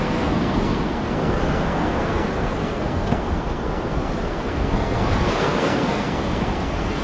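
Small waves breaking and washing up on a sandy beach, a steady rushing surf, with wind blowing across the microphone.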